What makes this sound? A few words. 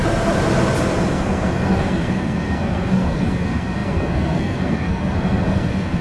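freight train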